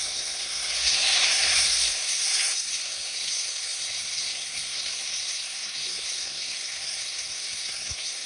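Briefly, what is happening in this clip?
Hot oil and a minced-meat burger patty sizzling in a frying pan over a wood fire.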